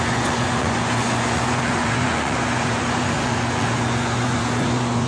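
Rooftop air-conditioning equipment running: a steady low hum over a constant even noise.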